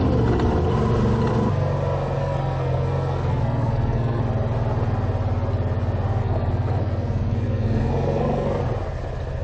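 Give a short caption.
Side-by-side UTV engine running as the machine crawls along a rocky trail, its pitch rising and falling with the throttle several times.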